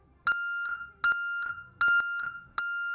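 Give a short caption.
A newly installed truck backup alarm sounding on test.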